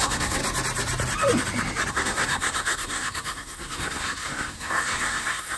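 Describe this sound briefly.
Fast back-and-forth hand scrubbing of a pad against a rusty old chrome part.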